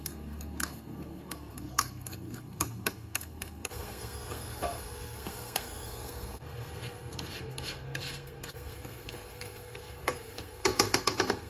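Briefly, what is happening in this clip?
A metal spoon clicking and scraping against a ceramic bowl as cooked rice is mixed with egg yolk.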